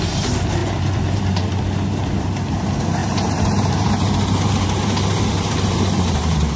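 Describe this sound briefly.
Kubota DC70 rice combine harvester's diesel engine and threshing machinery running steadily as it harvests, a loud continuous drone with a low hum.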